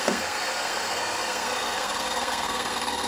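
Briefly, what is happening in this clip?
Milling machine running steadily as an end mill takes a side cut along the steel connecting rod held in the vise: a constant motor and spindle whine with the noise of the cut.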